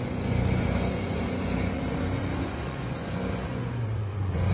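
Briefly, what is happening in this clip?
Mitsubishi Pajero's diesel engine revving hard under load as the 4x4 climbs a steep dirt slope.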